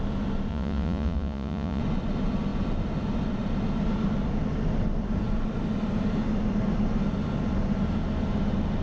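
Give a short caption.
Steady engine and road-noise drone inside a truck cab at highway speed.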